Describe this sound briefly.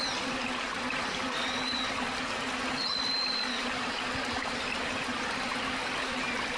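Outdoor nature ambience.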